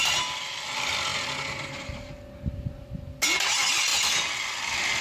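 Starter motor cranking a GM LS V8 that does not fire, because its ignition box is switched off. The starter is triggered by touching a wire to the battery. There are two bursts of cranking, the second beginning about three seconds in.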